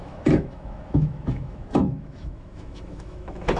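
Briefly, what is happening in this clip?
A cargo van's doors and load being handled.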